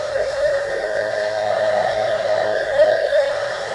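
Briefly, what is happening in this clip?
Electric dog grooming clippers running with the blade tip dipped in blade wash, a steady buzzing hum whose sound changes with the liquid as the moving blade flushes out leftover hair.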